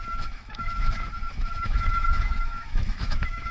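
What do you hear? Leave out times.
Mountain bike descending a rough trail: its brakes squeal in a steady high tone, breaking off and coming back again and again, over the rattle of the bike and a heavy rumble of wind on the camera microphone.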